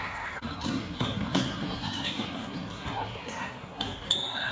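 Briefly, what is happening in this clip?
Basketball dribbled and bouncing on a hardwood gym floor, with players and spectators calling out, all echoing in a large hall.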